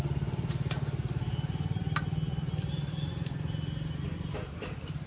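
A steady low rumble with a fast flutter, like an engine running nearby, with a few light taps on top.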